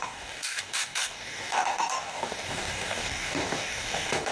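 Cooking utensils clinking and scraping against a metal wok while a thick sauce is stirred. The clicks come in quick runs, several times over.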